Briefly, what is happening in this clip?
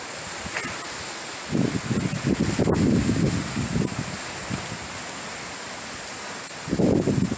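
Storm wind blowing steadily through palm fronds and trees with rain.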